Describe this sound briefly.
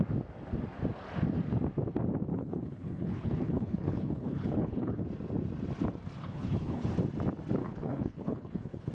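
Harvard 4 trainer's Pratt & Whitney R-1340 nine-cylinder radial engine running at low power as the aircraft comes in to land, touches down and rolls out, with heavy wind buffeting on the microphone.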